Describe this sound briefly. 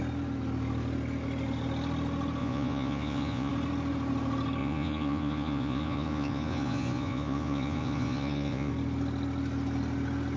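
Swaraj 855 tractor's diesel engine running steadily under load while working a rotavator through the soil.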